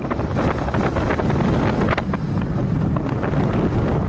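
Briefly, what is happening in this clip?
Wind buffeting the microphone of a phone carried on a moving vehicle: a loud, steady low rumble with gusty flutter, and road and vehicle noise underneath.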